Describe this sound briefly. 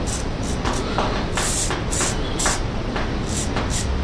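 Mühle R41 double-edge safety razor with a Perma-Sharp blade scraping through lathered beard stubble.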